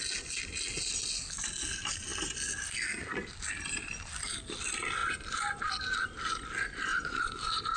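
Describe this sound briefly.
A curved iron blade scraping and shaving along a bamboo pole in repeated strokes, with many short clicks of the blade on the cane.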